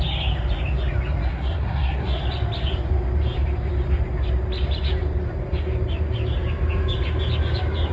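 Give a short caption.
Birds chirping and twittering continuously, many short calls overlapping, with some falling whistled notes and a low steady hum underneath.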